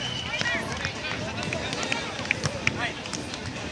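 Scattered voices of players on sand volleyball courts, with a few sharp slaps of hands striking a volleyball, the loudest one near the end.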